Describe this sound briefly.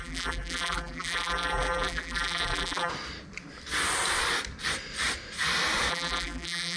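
Aerosol spray paint can hissing in many short bursts, one after another, as lines are sprayed onto a wall.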